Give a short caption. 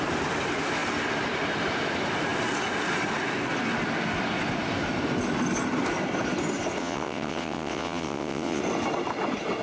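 Ex-DB class 221 (V200.1) diesel-hydraulic locomotive pulling a passenger train away under power, running on its one working engine.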